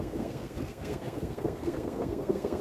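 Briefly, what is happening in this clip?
Wind buffeting the microphone over open sea water sloshing around a bamboo outrigger boat.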